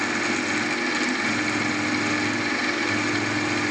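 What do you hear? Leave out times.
Machine spindle running steadily with a constant whine, driving a homemade hardened drill-rod cutter as the helical fixture feeds a small 12L14 leaded-steel gear blank up through it and back to cut one tooth.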